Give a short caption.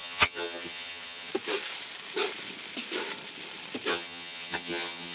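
Garlic and turmeric sizzling in a metal wok while a wooden spatula stirs and scrapes, with sharp knocks against the pan.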